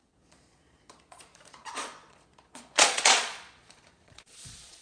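A scatter of light clicks and knocks, with a louder pair of sharp hits about three seconds in.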